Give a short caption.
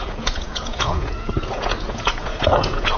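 Close-up eating sounds of two people eating curry and rice by hand: wet chewing and biting into pieces of meat, with many small clicks and smacks of the mouth.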